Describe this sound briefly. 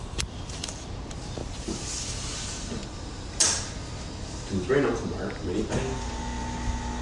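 Scattered light knocks and clicks over a steady low hum, as from a phone being handled and moved.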